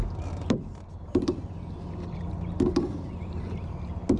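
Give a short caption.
About half a dozen irregular knocks and bumps on the hull of a small aluminium jon boat, several with a short hollow ring, over a steady low rumble.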